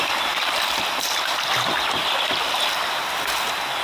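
Canoe paddling on a river: paddles dipping and splashing over steady water noise, with a few short, light knocks scattered through.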